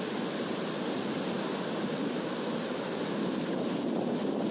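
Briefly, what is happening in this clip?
Ocean surf breaking on a beach.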